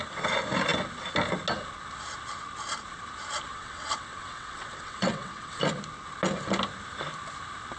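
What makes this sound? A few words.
bandsaw wheel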